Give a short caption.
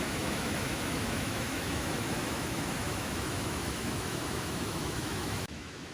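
Brandywine Falls, a 60-foot waterfall, giving a loud, steady rush of falling water.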